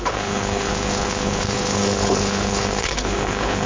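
A home-built bottom-fed vacuum tube Tesla coil switched on and running: after a click, a steady electrical buzz over a low mains hum, with another click about three seconds in. The buzz is the coil working, now fitted with proper diodes in place of the shorted one.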